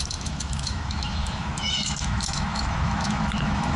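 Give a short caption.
Light metallic clicks and scrapes of a key on its ring being worked in and out of a car glove box lock cylinder, its wafer pins catching.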